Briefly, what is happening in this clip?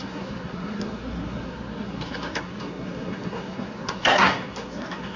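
CNC plasma cutter torch cutting quarter-inch steel plate.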